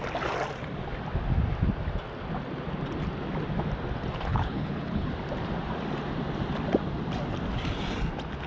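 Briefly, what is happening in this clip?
Wind buffeting the microphone over moving shallow water, with a steady low rumble.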